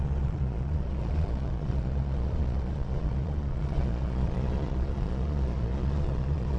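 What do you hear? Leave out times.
Steady low drone of a lorry's engine and road noise heard from inside the cab while driving.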